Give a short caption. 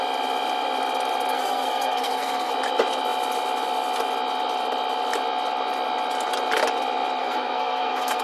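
A steady machine hum made of several fixed tones, with a few light clicks now and then.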